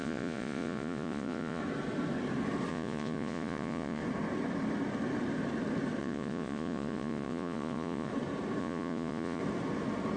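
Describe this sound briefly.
Steady rushing, rumbling noise from an open pellet grill with steaks cooking on the grate: the fire and its blower running under the open lid.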